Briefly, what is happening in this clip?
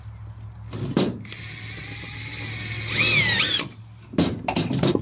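A cordless drill drives screws into 2x4 lumber.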